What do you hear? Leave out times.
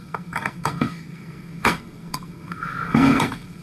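Precision screwdriver unscrewing a small screw from the plastic battery-compartment cover of a Silvercrest kitchen scale: irregular small clicks and light scrapes of metal on the screw and plastic.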